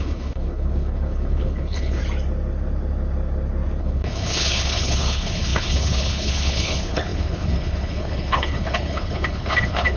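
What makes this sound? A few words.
pouring rice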